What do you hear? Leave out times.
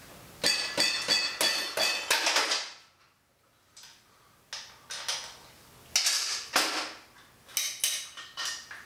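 Rubber mallet knocking on a Harley-Davidson Twin Cam 88's bottom rocker box to break it loose from its gasket.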